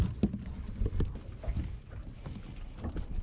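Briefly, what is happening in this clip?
Irregular knocks and bumps aboard a small boat.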